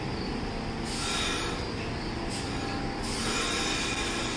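R46 subway train standing at the platform before departure, its equipment giving a steady low rumble. A hiss comes in about half a second in and lasts about two seconds, with a brief one near the end.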